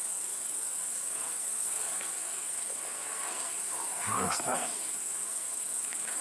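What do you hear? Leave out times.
Steady high-pitched chirring of grasshoppers (bush crickets) in the evening woods.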